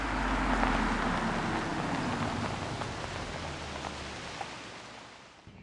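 Car driving past and away over a gravel driveway, tyres crunching on the stones over a low engine hum. It is loudest about a second in, then fades as the car moves off.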